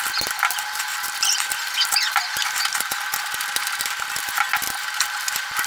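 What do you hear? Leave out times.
Small screwdriver working screws out of a projector's metal-and-plastic LCD and prism assembly: scattered light ticks and scrapes with a few sharper clicks.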